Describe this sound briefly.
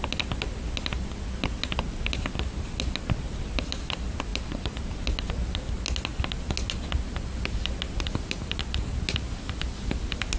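Long acrylic fingernails tapping and scratching fast on a small light-up cylinder close to a microphone: a dense, irregular patter of sharp clicks with light scratching.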